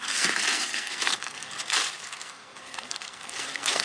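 Crinkling and crackling of charred aluminium foil as hands pull open the wrapping of a fish baked in the fire, with sharp crinkles here and there and a quieter moment a little past halfway.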